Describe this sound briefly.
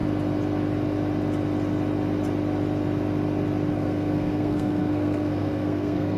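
Steady motor hum with one strong low tone, unchanging throughout. A few faint clicks come from a metal aerosol tin being handled on the rollers of a rotary engraver.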